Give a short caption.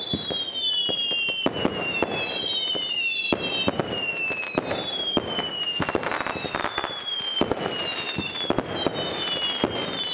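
A consumer fireworks barrage firing. For the first two-thirds, many overlapping high whistles, each falling in pitch, run over rapid pops and bangs.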